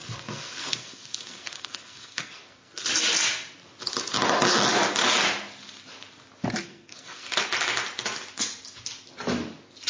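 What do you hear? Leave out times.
Plastic bubble wrap rustling and crinkling as it is handled and wrapped around an object, in irregular bursts with a few brief knocks on the counter.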